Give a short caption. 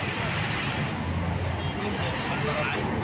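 Steady road noise from a moving vehicle.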